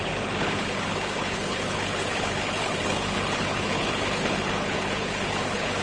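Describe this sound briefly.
John Deere 2720 compact tractor's three-cylinder diesel running steadily while its front-mount rotary broom spins through snow with a loud, continuous brushing hiss.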